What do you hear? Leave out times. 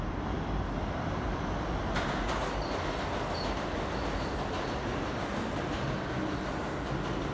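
Ten-car Bombardier R142 subway train pulling into an underground station and braking to a stop, a loud steady rumble of wheels on rail.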